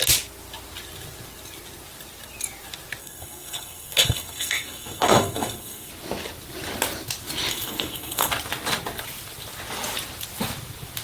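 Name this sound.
kindling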